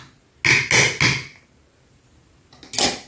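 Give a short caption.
A fork whisking thin liquid batter in a plastic bowl.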